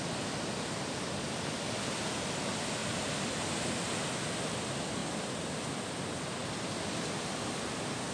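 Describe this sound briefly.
Ocean surf breaking on a sandy beach, heard as a continuous, even rushing noise.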